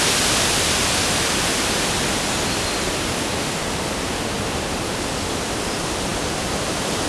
Soundscapes > Nature
Ambient. Autumn forest. Park. Growing wind. Bird.
birds, field-recording, forest, nature, wind